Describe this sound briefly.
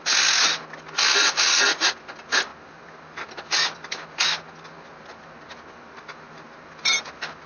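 Handheld cordless power tool with a socket, run in short loud bursts to loosen and spin out bolts on the top of an LS 5.3 cylinder head.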